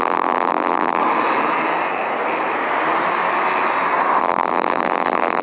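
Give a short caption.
Twin jet engines of a Delta Air Lines Airbus A330 on the runway at takeoff power. The jet noise is loud and steady, with a faint high whine above it.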